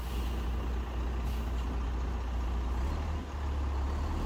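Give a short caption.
Heavy diesel earthmoving machinery running steadily.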